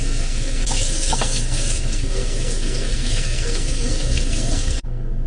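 Kitchen tap running into a sink: a steady rush of water that stops abruptly about five seconds in.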